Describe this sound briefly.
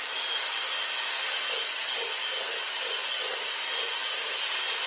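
Electric hand mixer running steadily, its beaters whirring through creamed butter, sugar and egg in a stainless steel bowl.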